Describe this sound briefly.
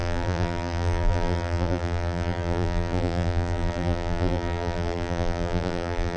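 Keihan 600 series two-car train running at about 55 km/h, heard from inside the driver's cab.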